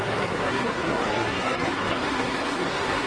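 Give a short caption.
Gasoline engine of a trailer-mounted hydraulic drilling rig, upgraded to 27 horsepower, running steadily under a function test while the rig's hydraulics are worked.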